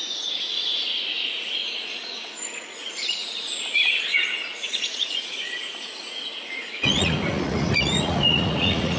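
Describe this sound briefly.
Many wild birds chirping and calling over one another in a busy chorus of short, high chirps and trills.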